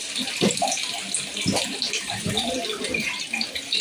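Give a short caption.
Spring water running steadily out of a rock grotto.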